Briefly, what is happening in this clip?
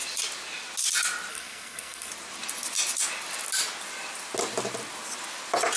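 Tubeless rim tape being pulled off its roll and pressed into a bicycle rim: scattered sharp clicks and rustles of handling.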